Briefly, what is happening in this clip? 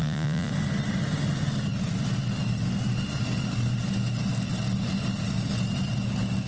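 Competition pulling tractor's engine running steadily at a low, even rumble, not under full pull.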